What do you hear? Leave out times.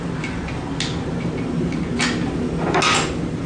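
Irregular clicks, taps and small clatters of plastic and metal parts being handled on an electric wire-rope hoist's switch housing as it is wired up.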